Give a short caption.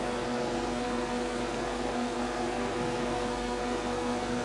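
Steady hum with hiss, holding one constant low pitch, from a running motor or appliance.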